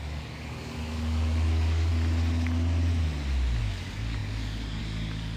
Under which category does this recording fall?
Sound effects > Vehicles